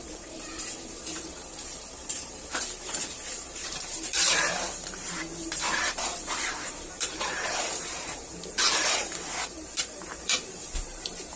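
A metal spatula stirs thick creamy carbonara sauce in a pan: stretches of wet swishing through the sauce, with a few sharp clicks where the spatula knocks against the pan.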